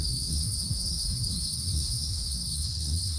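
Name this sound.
cicada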